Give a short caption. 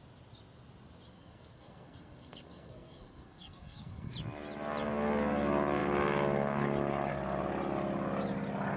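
Vintage single-engine propeller airplane flying aerobatics.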